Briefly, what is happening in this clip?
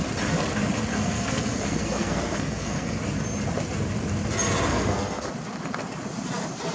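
Sumitomo HA60C asphalt paver's engine running loud and steady as it moves on its crawler tracks, with a rattle that sounds like a train.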